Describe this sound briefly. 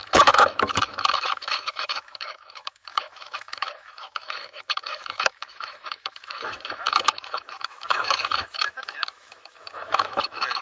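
Skis and poles scraping and swishing through deep powder snow, with frequent rattles, knocks and rubbing on the action camera as it is jostled.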